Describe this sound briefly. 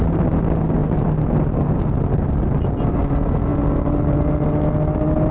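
Motorcycle engine running at highway cruising speed under heavy wind and road rush.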